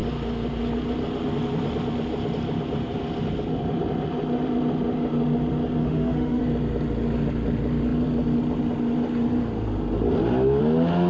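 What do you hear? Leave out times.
Yamaha WaveRunner jet ski engine running under way, a steady engine drone.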